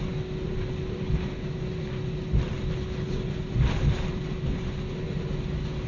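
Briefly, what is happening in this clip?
Cabin noise of an Airbus A320-200 with its IAE V2500 engines running while taxiing: a steady low rumble under a constant hum, with irregular soft bumps and knocks from the airframe rolling over the taxiway.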